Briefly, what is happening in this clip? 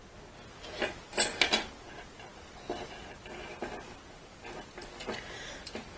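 Small metal clicks and clinks from lockpicking tools and a Commando padlock being handled.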